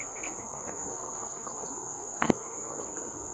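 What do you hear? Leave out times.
Insects chirring in a steady high tone.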